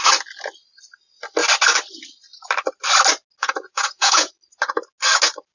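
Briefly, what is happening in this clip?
Cordless drill-driver driving screws into MDF in a series of short trigger bursts.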